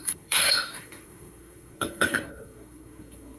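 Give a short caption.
Scattered sharp clinks and knocks of glass and kitchenware on a stone countertop: ice cubes clinking into a tall drinking glass and a drink can being handled.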